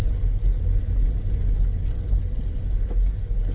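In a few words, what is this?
car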